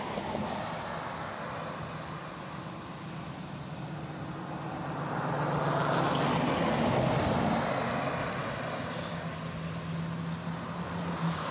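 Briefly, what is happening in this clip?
Road traffic passing.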